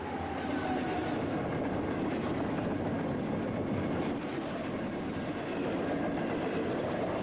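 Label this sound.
freight train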